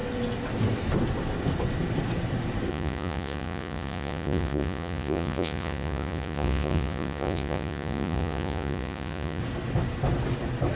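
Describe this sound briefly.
Inside a 189-series express electric motor car, the MT54 traction motors and gearing give a whine that falls in pitch as the train slows. Under it runs a steady rumble from the wheels, with scattered clicks as the wheels pass over rail joints.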